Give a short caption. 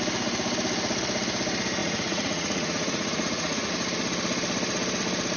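2010 Honda Elite 110 scooter's single-cylinder four-stroke engine idling steadily, with no abnormal sounds, which the owner takes as a sign that it suffered no internal damage.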